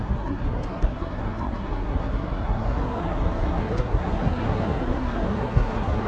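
Wind buffeting the microphone of a GoPro worn by a running dog, over the steady wash of surf on the shore.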